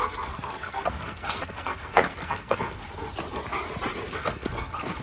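Rottweiler panting close by, with scattered light clicks and scuffs.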